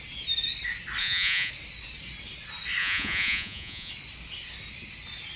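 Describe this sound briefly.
Hundreds of young poultry chicks peeping at once: a constant, dense chorus of overlapping high chirps that swells and dips without ever pausing.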